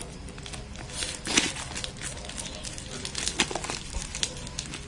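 Plastic packaging crinkling and rustling faintly as a black plastic mailer bag around a bubble-wrapped box is cut open with scissors, in scattered short crackles.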